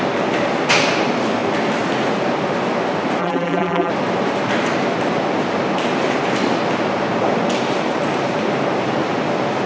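Steady hiss of room noise, with a sharp short tap about a second in and a few fainter clicks or rustles later.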